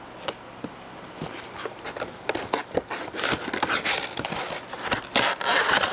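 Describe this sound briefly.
Scissors snipping at a cardboard figure box a few times, as separate sharp clicks.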